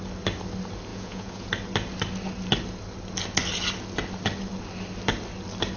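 Metal utensil stirring flour into apple pancake batter in a plastic bowl: irregular light taps and scrapes against the bowl, over a faint steady low hum.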